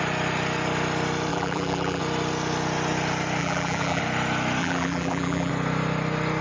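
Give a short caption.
BlackStone B-PW 11/230 petrol pressure washer's 224 cc four-stroke engine running steadily.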